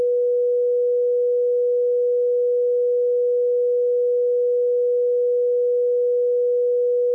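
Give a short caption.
Broadcast line-up test tone played with colour bars: a single loud, steady pure tone, unbroken and unchanging in pitch.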